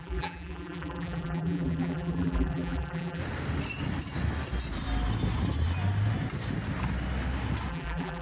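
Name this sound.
hammer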